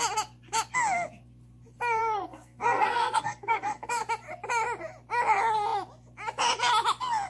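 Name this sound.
baby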